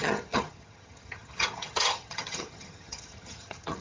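A few sharp knocks and clatters as the oil filter access cover plate is pushed into place against the Land Cruiser's underbody panel, the loudest about two seconds in.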